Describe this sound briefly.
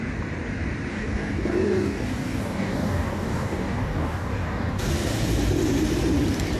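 Male feral pigeon (rock dove) cooing.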